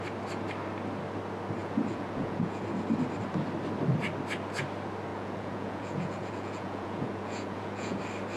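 Pencil scratching lightly on paper in short, irregular sketching strokes, with a few faint ticks about halfway through.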